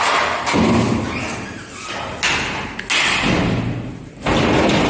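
A glass balcony door being unbolted and opened by hand: a series of knocks and thuds from the bolt, latch and frame, with one sharp click about three seconds in. A steadier rush of noise comes in near the end.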